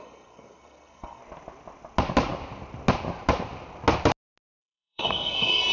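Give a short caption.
Fireworks display.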